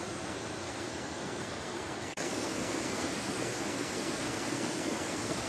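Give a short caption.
Small woodland waterfall and stream rushing steadily over rocks.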